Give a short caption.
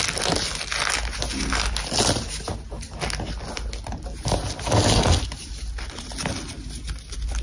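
Lumps of gym chalk crushed and crumbled in the hand: a dry, crunchy crumbling that comes in irregular squeezes.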